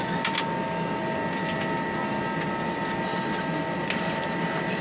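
Cabin noise of an Airbus A320 taxiing at idle: a steady rumble with a thin steady whine. Three sharp clicks cut through it, two close together about half a second in and one near the end.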